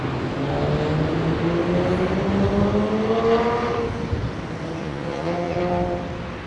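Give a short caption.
Airbus A330 jet airliner landing: loud, steady jet engine noise on the approach and through touchdown.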